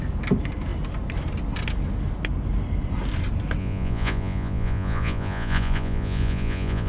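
Irregular metallic clinks and clicks of a hand tool working on engine bolts as the water pump's 12 mm bolts are undone, over a low steady background hum.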